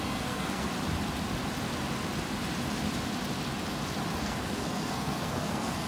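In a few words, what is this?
rain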